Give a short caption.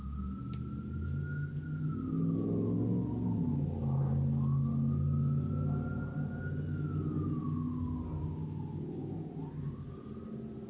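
A siren wailing.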